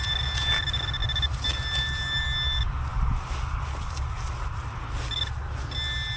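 Metal-detecting pinpointer giving a steady high beep as it is worked into the soil over a buried metal target. The beep breaks off briefly after about a second and a half, stops just before two and a half seconds in, then comes back in short stretches near the end, over a low rumble.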